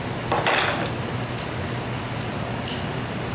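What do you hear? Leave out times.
Metal hand tools clinking and rattling against the parts of a Zenoah G270RC engine on a workbench, in scattered short clatters.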